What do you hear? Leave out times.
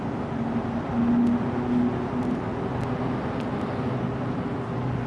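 Road traffic: car engines and tyres running steadily.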